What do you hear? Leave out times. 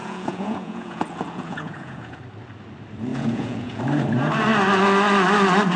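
Several competition cars, one after another, driven hard around a tight course on a loose, gritty surface. Their engines rev up and drop back repeatedly through gear changes and corners, with tyres skidding.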